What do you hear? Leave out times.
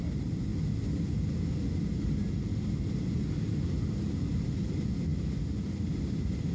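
Steady low rumble of a Southwest Airlines Boeing 737 on approach with flaps extended, jet engines and airflow heard from inside the passenger cabin.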